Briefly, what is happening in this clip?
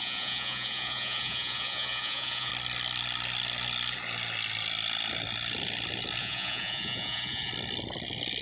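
Massey Ferguson 240 tractor's three-cylinder diesel engine running steadily under load as it pulls a disc harrow through the soil.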